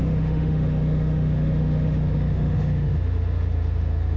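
Side-by-side UTV engine running steadily as it drives along a dirt trail. About three seconds in, the engine note drops to a lower pitch and holds there.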